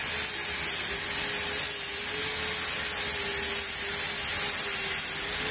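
A steady motor whine over an even hiss, unchanging throughout, from a machine running continuously, like a fan or blower.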